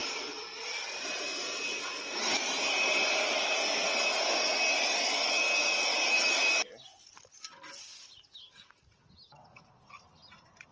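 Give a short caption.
Cordless leaf blower running steadily with a high whine, blasting air over a dusty tractor engine.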